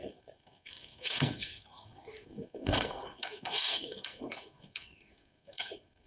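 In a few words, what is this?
hand handling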